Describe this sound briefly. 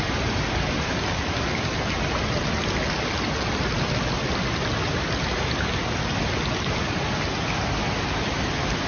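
Steady, even rush of running water from a shallow indoor stream.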